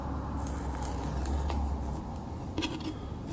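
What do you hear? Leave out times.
Hands handling a cardboard phone box and peeling off its paper seal tabs: faint scrapes, rubs and small clicks.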